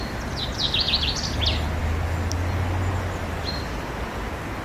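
Small songbird calling: a quick run of high chirps in the first two seconds, then one short note a little before the end, over a steady low background rumble.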